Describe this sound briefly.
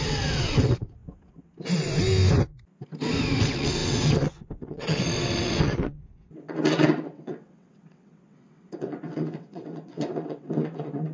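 A 20-volt cordless drill boring through the plastic go-kart tub.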